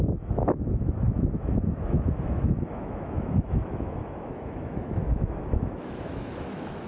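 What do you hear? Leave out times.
Wind buffeting the camera's microphones in heavy gusts, with ocean surf washing on a sandy shore underneath.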